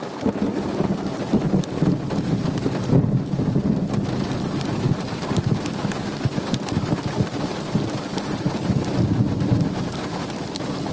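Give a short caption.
Steady rain falling.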